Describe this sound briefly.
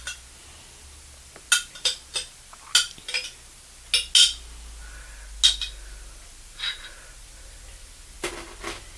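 Metal spoon clinking and scraping against a jar of Alfredo sauce as the sauce is scooped out. About a dozen sharp, irregular clinks.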